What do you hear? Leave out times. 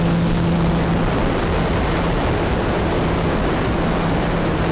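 Yamaha golf cart fitted with a four-cylinder Honda 750 cc motorcycle engine, running at road speed under heavy wind rush.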